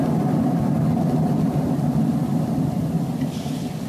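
Steady low rumble of a running vehicle, easing off a little toward the end.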